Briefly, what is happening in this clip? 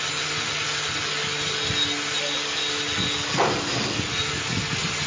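Steady hissing, grinding noise of a power tool cleaning rust off the metal of a tricycle sidecar, with several short louder scraping surges.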